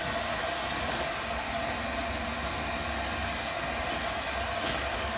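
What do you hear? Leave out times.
Hand-held electric mixer running steadily, its beaters whisking cheesecake batter as eggs are beaten in one at a time.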